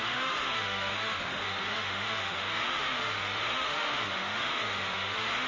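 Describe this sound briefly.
Loud engine of a Yamaha off-road vehicle running under load, its revs rising and falling over and over as the throttle is worked through sandy terrain.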